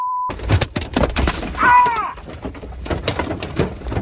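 A short censor bleep, then hailstones clattering on the vehicle. About one and a half seconds in there is a sharp crash as a hailstone comes in through the broken-out rear window, followed at once by a man's loud pained cry.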